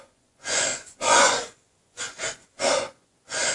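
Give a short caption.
A man breathing hard under heavy exertion.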